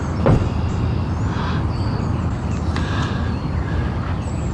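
Steady low outdoor background rumble with a single sharp click about half a second in.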